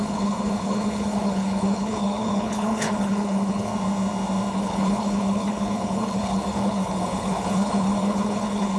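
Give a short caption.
Forge press running with a steady loud hum while its dies squeeze a glowing Damascus steel billet, with scattered sharp clicks.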